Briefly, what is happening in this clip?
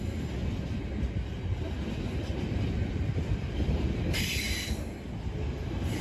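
Class 66 diesel-electric locomotive (EMD two-stroke V12) hauling a container freight train past.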